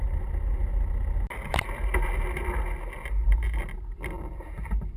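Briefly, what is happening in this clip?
Steady rushing wind and water noise aboard a sailing yacht under way.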